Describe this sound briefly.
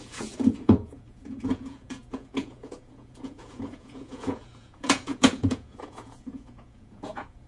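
Cardboard trading-card boxes being handled on a table.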